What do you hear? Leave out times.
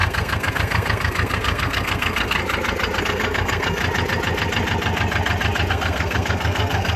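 Nibbi G 119 motoagricola's engine running steadily with an even, rapid beat.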